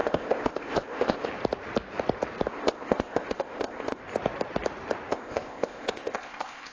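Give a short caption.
Audience applauding, with one person's sharp, loud claps close by over the general clapping.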